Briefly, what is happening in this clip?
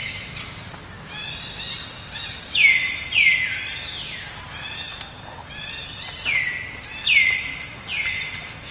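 Animal calls outdoors.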